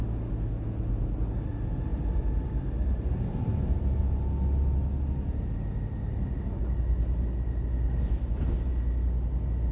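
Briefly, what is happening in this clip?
Volvo B7TL double-decker bus, its six-cylinder diesel engine running under way: a steady low drone with a faint high whine.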